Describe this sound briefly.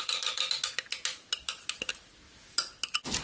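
Handheld electric whisk running steadily as it beats egg whites into foam.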